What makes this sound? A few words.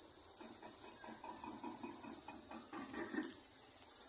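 insects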